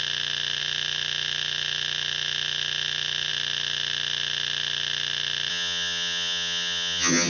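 A steady hum of several fixed tones starts abruptly and holds unchanged. A short burst of noise comes near the end.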